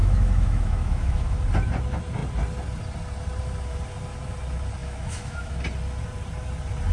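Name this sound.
dump truck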